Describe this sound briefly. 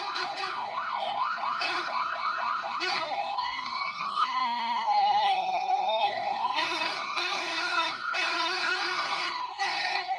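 Fire engine sirens sounding together and switching patterns. A fast yelp opens.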